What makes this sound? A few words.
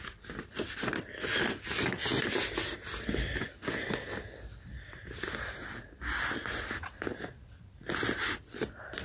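paper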